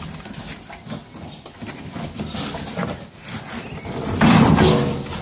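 Light handling noises as the tumble dryer's drive belt and plastic idler pulley are worked into place, with one loud clunk about four seconds in and a sharp knock at the very end.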